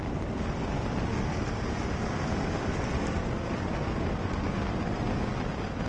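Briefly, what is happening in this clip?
Pure stock race car engine running hard at racing speed, mixed with heavy wind rush on the microphone. The engine pitch rises and falls slightly through the turns.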